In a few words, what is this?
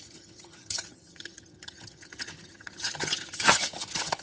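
foil wrapper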